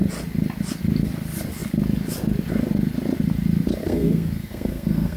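Tortoiseshell kitten purring faintly, a low pulsing rumble that goes on without a break.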